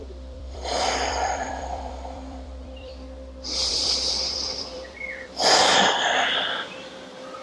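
A person breathing slowly and deeply in a held yoga stretch: four long, hissy breaths in and out, the third the loudest.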